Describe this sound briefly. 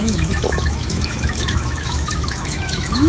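Water from a stone garden fountain trickling and dripping steadily.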